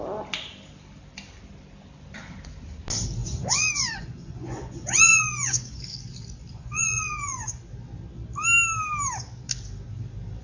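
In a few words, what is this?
kitten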